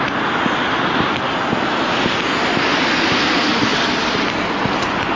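Steady rushing noise of a snowy city street that swells and fades over a few seconds, as from traffic or something passing. Faint footsteps tick about twice a second throughout.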